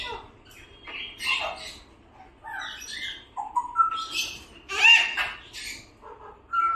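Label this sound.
parrot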